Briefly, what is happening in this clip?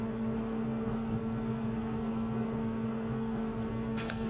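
TIG welding set running while stainless steel is TIG welded.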